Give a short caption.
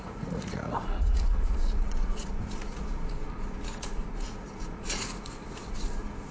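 Hands handling trading cards and plastic card sleeves: light rustles and small clicks.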